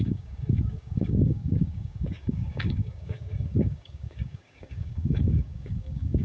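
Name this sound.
handling noise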